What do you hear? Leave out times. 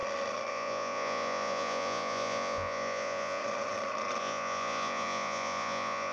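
An electric motor running steadily at constant speed: a continuous hum with a whining tone over a hiss.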